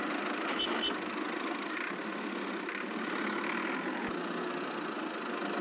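Tractor engine running steadily at idle, with two short sharp clicks about half a second in.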